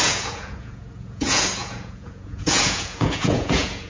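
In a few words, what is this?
breathing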